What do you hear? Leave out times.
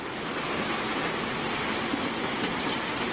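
Muddy floodwater rushing over rocks, with a JCB backhoe loader's diesel engine running steadily underneath. A few sharp knocks come through now and then.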